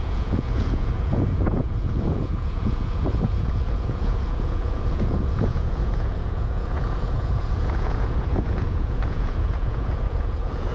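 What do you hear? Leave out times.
Wind buffeting the microphone of a bicycle-mounted action camera, over the steady rumble of a bicycle's tyres on the road while riding.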